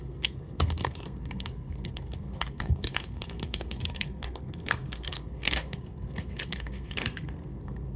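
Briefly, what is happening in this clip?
Crinkly packaging being handled and opened by hand.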